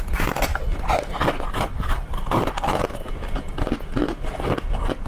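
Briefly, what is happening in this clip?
Close-miked crunching and chewing of a hard frozen treat: a steady run of rapid crisp crackles as the frozen bar breaks up between the teeth.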